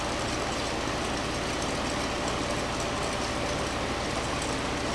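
Carlisle CC lampworking torch flame burning steadily, an even rushing noise with no changes.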